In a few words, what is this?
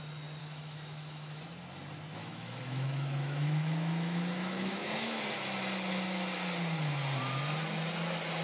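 tractor engine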